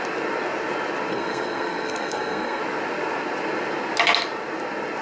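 A quick cluster of plastic clacks about three and a half seconds in, as a small plastic pen part is set down on a wooden board. It sits over a steady hiss of background noise, with a few faint handling ticks earlier.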